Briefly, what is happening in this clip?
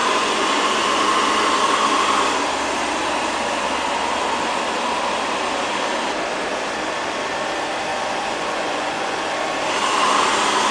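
LL-306 (X500) robot vacuum cleaner running steadily.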